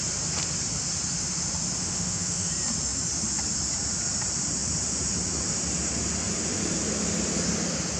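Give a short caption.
A steady, high-pitched insect drone that does not let up, with a low, even rumble underneath.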